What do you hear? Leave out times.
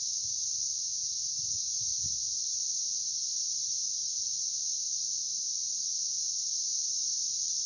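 Chorus of male Brood X periodical cicadas singing their mating call: a steady, unbroken high-pitched drone.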